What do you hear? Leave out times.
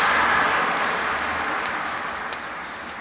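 A vehicle passing on the street.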